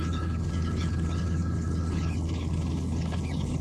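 A loud, steady low hum with many short, high chirps over it, and a pair of steady high tones that stop about two seconds in.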